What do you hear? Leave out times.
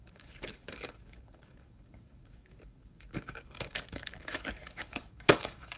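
Plastic clamshell VHS cases and a cassette being handled: scattered clicks, taps and plastic rustles.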